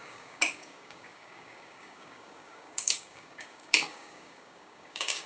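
Small pliers cracking at a plum pit's hard husk: a handful of short, sharp cracks and clicks, one a little under half a second in and the rest bunched between about two and a half and five seconds in, over near silence.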